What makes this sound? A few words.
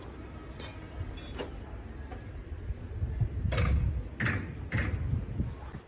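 metal rod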